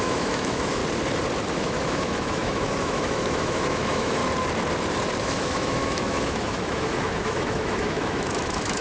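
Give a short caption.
A 270 cc four-stroke go-kart engine running steadily under way, heard from on board the kart. Its pitch rises and falls gently as the kart speeds up and eases off through the corners.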